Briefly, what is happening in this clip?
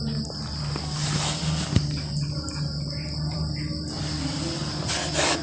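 Steady high-pitched chirring of night insects, crickets by the sound of it.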